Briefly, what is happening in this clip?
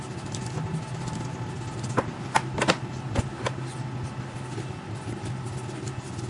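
Chef's knife scoring deep cuts through the scales of a whole fish on a plastic chopping board.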